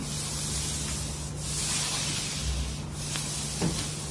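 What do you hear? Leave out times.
Short-nap paint roller spreading emulsion paint on a smooth wall.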